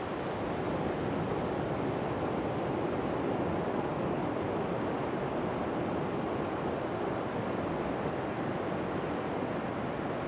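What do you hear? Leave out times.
Atlantic surf breaking and washing over a flat sandy beach.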